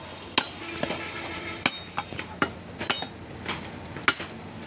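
Butcher's heavy knife chopping beef down onto a wooden log chopping block: about eight sharp knocks at an uneven pace, roughly a second or less apart.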